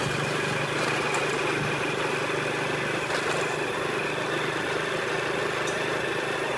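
Motorbike engine running steadily at cruising speed, with a constant low hum under wind and road noise.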